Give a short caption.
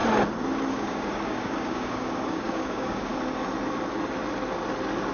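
Countertop blender blending frozen berries, pineapple juice and yogurt into a smoothie.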